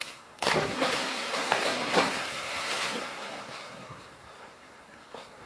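A black Labrador leaps into the water with a sudden loud splash about half a second in, followed by churning and splashing as it swims off, fading away over the next few seconds.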